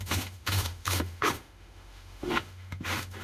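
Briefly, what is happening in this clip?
Old bitumen sound-deadening mat and rust being scraped and torn off a Volkswagen Golf Mk2's steel floor pan.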